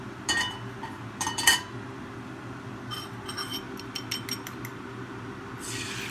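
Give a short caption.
A few metal clinks.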